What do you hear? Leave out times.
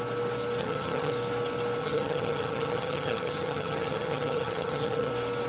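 Metal lathe running with a steady whine while emery paper on a file is pressed against a spinning transmission gear, adding a rough scratching hiss. The sanding is knocking down high spots on the gear's roller race.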